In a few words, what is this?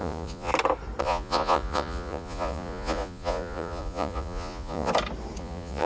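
screwdriver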